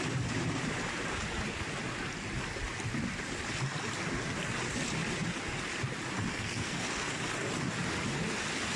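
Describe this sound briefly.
Sea waves washing and splashing against shoreline rocks in a steady noisy wash, with a low rumble of wind on the microphone that swells and eases.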